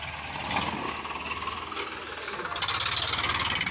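Swaraj 855 tractor's diesel engine running close by, with a rapid exhaust beat that grows louder about three seconds in.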